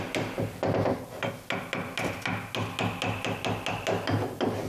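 Small hammer gently tapping the housing of a 1970 Porsche 911E oil pump to separate its sections: a rapid, even run of light strikes, about four a second, with a faint metallic ring between them.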